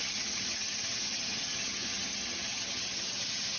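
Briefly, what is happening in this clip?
Asparagus and halved cherry tomatoes sizzling in oil in a cast iron skillet, a steady, even hiss.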